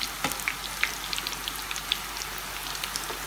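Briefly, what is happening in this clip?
Folded flour-dough pastries deep-frying in hot oil: a steady sizzle with many small crackles and pops.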